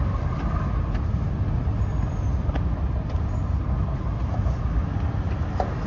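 Road traffic on a city street: motor vehicles running past in a steady low rumble, with a few faint clicks on top.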